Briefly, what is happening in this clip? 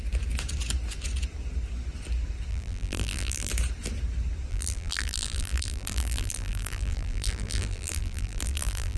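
Budgie's beak nibbling and pecking at fingers and a small plastic cup as it feeds: a quiet run of small, irregular clicks and crunches.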